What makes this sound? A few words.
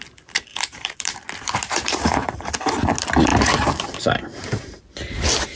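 booster pack wrapper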